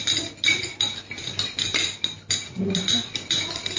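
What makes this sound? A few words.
glass rod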